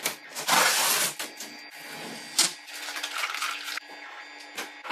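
Blue packing tape being peeled off a 3D printer's plastic casing: a loud rip about a second in, then crinkling of the balled-up tape and scattered light knocks.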